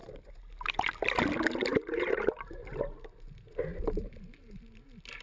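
Sea water sloshing and gurgling around a camera that moves at the surface and then dips just under it. Irregular splashes are loudest about a second in, then settle to a quieter churn.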